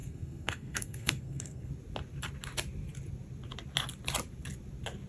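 Release paper being peeled off foam adhesive tape squares on a cardstock piece: faint, irregular little ticks and crackles of paper lifting and being handled.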